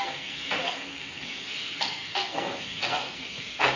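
Food sizzling in a pan on a kitchen stove, a steady hiss, with a few scattered knocks and clinks of utensils and handling.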